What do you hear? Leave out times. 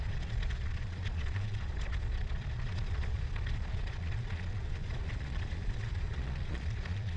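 Schwalbe Marathon Winter Plus 35 mm studded bicycle tyres rolling over a snowy, icy road, a steady crackling crunch under a heavy rumble of wind on the bike-mounted camera's microphone.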